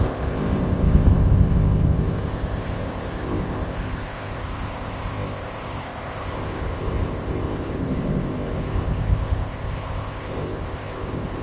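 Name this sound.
dam water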